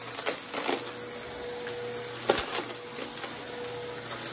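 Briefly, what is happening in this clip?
Vacuum cleaner running over carpet: a steady motor whine with a rushing hiss of air, while crumbs and small bits of debris click and rattle as they are sucked up, at irregular moments.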